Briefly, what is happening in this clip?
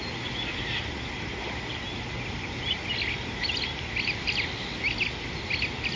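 Outdoor bush ambience with wild birds calling over a steady high-pitched chorus and low background rumble.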